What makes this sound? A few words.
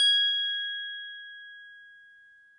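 chime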